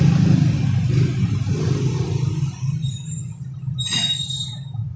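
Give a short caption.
Steady low rumble of road traffic.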